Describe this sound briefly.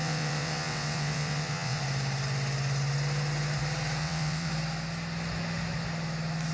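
Engine of a six-wheeled Soviet army box truck running steadily as it drives slowly through mud.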